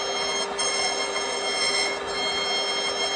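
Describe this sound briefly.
CNC router spindle whining steadily as its tapered bit carves a relief into a wooden board, with the scrape and crackle of the cutting.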